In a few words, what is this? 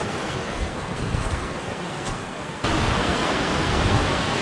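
creek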